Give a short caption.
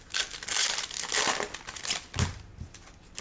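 Foil trading-card pack wrappers crinkling and being torn open by gloved hands, in repeated crackly bursts.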